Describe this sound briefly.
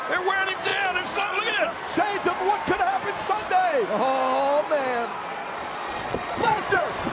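Large arena crowd yelling and screaming, many voices overlapping, with repeated sharp thuds of wrestlers' bodies slamming into the ring apron, mat and barricade during a ringside brawl.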